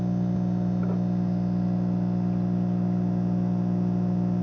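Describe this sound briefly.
Steady low electrical hum of aquarium equipment, several pitches held constant with no change.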